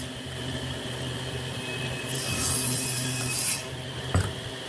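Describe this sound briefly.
Pine boards and steel C-clamps handled on a wooden workbench: wood rubbing and scraping.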